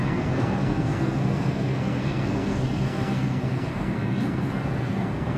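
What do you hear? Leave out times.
R142 subway train on the 2 express pulling into the station and slowing to a stop, its traction motors and wheels on the rails making a steady, loud low hum.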